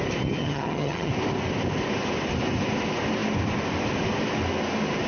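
Automatic veneer peeling line running: a steady machine rumble and rattle, with a couple of short knocks about half a second in.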